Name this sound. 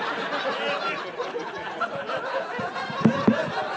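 audience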